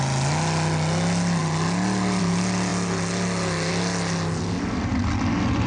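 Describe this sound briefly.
Lifted mud trucks on big paddle tyres running hard through a mud pit: the engine revs climb and hold at high throttle, ease off and climb again, while the tyres churn and sling wet mud.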